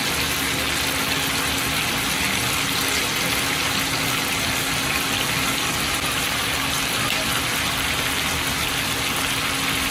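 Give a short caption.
Chicken pieces sizzling steadily in oil and marinade on a grilling pan over an induction cooker.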